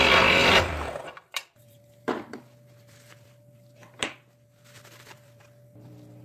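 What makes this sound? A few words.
scroll saw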